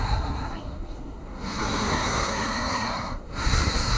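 A person breathing slowly and deliberately while holding a yoga pose. An airy exhale of about a second and a half begins partway through, and the next breath starts near the end.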